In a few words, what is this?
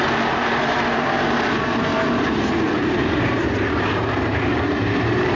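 race cars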